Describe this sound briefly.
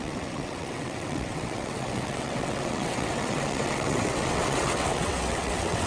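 Steady rush of flowing creek water with some wind on the microphone.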